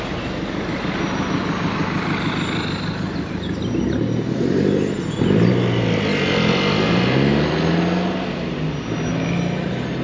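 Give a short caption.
City road traffic: cars and other vehicles driving past close by over a steady traffic noise.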